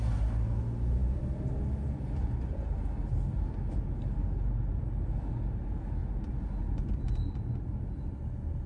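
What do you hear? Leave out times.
Car driving, a steady low rumble of engine and road noise.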